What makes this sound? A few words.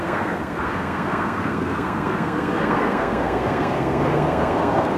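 jet airliner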